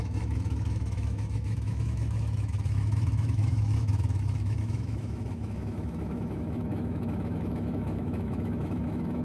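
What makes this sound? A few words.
car engine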